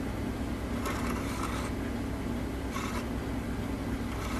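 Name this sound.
knife scraping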